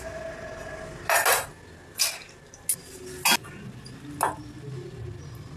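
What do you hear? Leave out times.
Stainless steel bowl and mesh strainer clinking and knocking together as soaked dal is tipped into the strainer to drain: several sharp, irregular metal clinks.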